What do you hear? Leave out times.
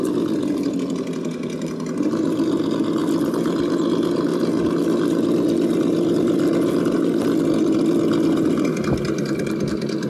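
Traxxas TRX-4 Defender RC crawler's electric motor and drivetrain whining as it crawls, the pitch rising and falling with the throttle.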